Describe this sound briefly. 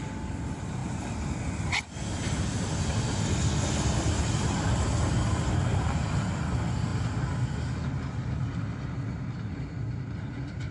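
Steam locomotive DSB Litra Q 350 moving on the tracks while shunting.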